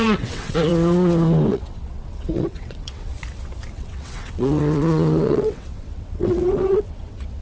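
European badger calling: five wavering, pitched calls, each under a second long, the third one very short. The calls stop about six and a half seconds in.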